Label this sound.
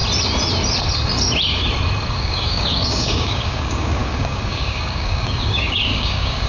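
songbird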